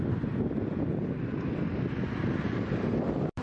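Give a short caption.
Outdoor camera-microphone sound of a motor vehicle running, with wind on the microphone.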